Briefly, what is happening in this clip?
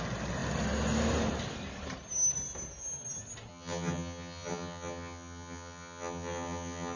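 Heil front-loading garbage truck's diesel engine revving to drive the hydraulics as its automated arm grabs, lifts and empties a wheeled trash cart.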